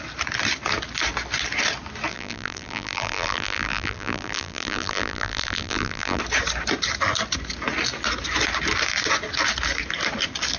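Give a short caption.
Folded paper units of a modular origami lotus rustling and crinkling as hands bend and shape the petals, made up of many small, crisp, irregular clicks and scrapes.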